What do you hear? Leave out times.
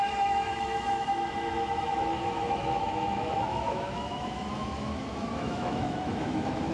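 Kobe Municipal Subway train with a Hitachi GTO-VVVF inverter pulling away from a standstill.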